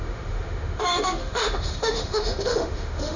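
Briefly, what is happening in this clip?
An eight-month-old baby boy laughing and babbling in short runs with brief pauses between them.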